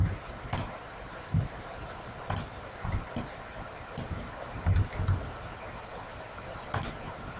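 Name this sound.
mouse and keyboard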